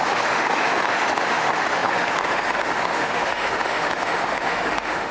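Audience applauding: the clapping starts suddenly and dies away near the end.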